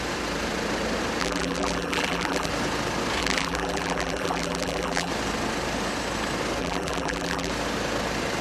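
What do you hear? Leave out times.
Steady engine running.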